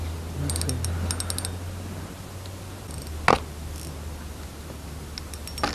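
Spinning rod and reel being handled: a run of small clicks, then one sharp, loud click about three and a half seconds in and a softer click near the end.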